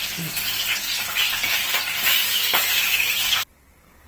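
Corn kernels deep-frying in hot oil in a kadai: a steady sizzle with scattered crackling pops. It cuts off suddenly near the end.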